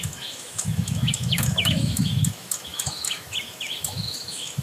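Birds chirping in short calls, with a low rumbling noise for about a second and a half near the start.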